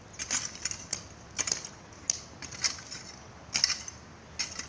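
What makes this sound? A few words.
dry grass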